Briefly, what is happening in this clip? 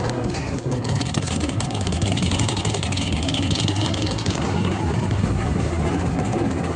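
Race car engines running loud as stock cars drive slowly past one after another.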